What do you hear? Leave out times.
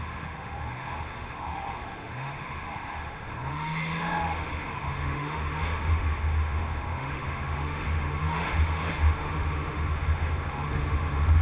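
Snowmobile engine running while riding, its pitch rising several times as the throttle opens, over a steady low rumble.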